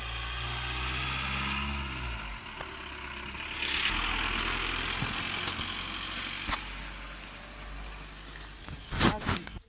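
A car on the road close by: a low engine hum, then tyre and engine noise swelling and fading as it passes. Near the end there are a few sharp knocks.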